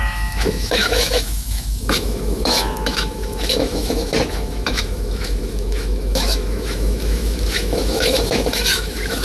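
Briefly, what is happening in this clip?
Stainless steel ladle scraping and clanking against a carbon-steel wok during stir-frying, with many sharp metal knocks, while squid, onion and tomato sizzle in the hot pan. A steady low rumble runs underneath.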